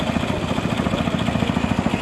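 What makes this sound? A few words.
tractor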